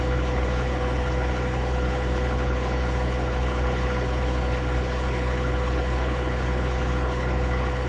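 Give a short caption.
John Deere 1025R compact tractor's three-cylinder diesel engine idling steadily.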